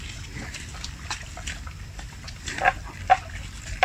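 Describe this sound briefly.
Water buffalo grazing, tearing and cropping grass.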